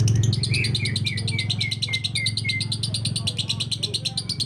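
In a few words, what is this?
lovebird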